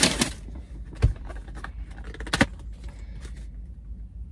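Handling noises inside a parked car: a brief burst of rustling or jingling at first, a dull thump about a second in, and a sharp click a little later, then scattered small clicks.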